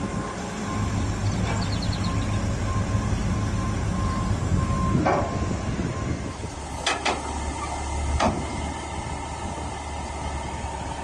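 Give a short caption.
Heavy diesel engine idling with a steady low rumble.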